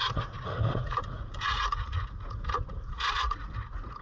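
Outboard motor's recoil starter cord pulled hard four times, each pull a short rasping whirr, with no running engine tone: the motor does not catch.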